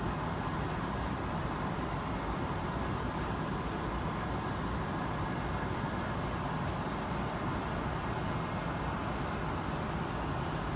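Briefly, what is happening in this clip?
Steady in-flight cabin noise of a Boeing 777-300ER with GE90-115B engines: a constant low rush of airflow and engine noise.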